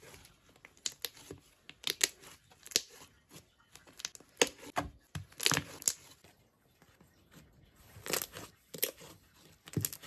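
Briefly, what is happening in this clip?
Thick cream-coloured slime being folded, stretched and pressed by hand, giving irregular clusters of sharp sticky pops and crackles.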